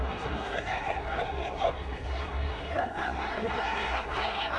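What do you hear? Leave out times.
Chatter of many overlapping voices, with no single clear speaker, over a steady low hum.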